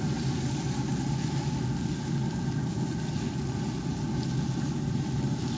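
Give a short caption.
RecTeq 590 pellet smoker's fan running steadily on its highest heat setting: a continuous hum with a hiss.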